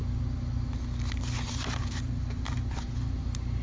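A picture-book page being turned: a soft paper rustle about a second in, followed by a few faint clicks, over a steady low hum.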